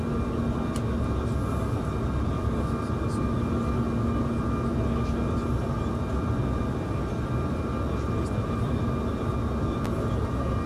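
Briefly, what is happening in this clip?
Steady cabin noise inside a Bombardier CRJ1000 in flight: the rumble of its two rear-mounted General Electric CF34 turbofans and the airflow.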